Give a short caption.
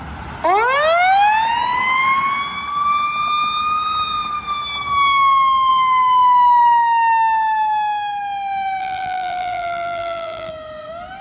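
Low rumble of vehicle engines and road noise.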